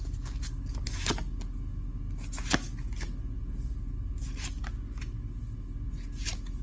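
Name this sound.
trading cards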